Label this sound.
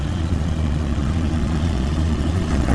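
SUV engine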